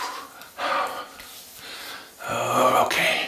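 A man's audible breaths, then a short low vocal murmur, with one sharp click near the end.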